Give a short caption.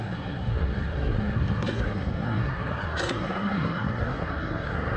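Wind buffeting the microphone as a steady low rumble, with three brief clicks.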